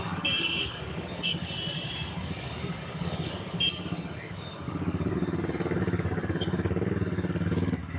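Street traffic: motorcycle engines running, with short horn toots about a half, one and a half and three and a half seconds in. In the second half a louder engine passes close.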